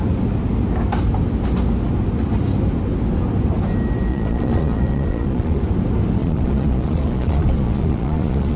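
LA Metro P2550 light rail car running along the track, heard from inside the driver's cab: a steady rumble with a few sharp clicks, and a faint high steady tone for about a second and a half in the middle.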